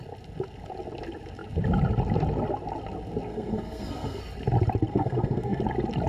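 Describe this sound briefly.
Underwater sound of a scuba diver breathing through a regulator.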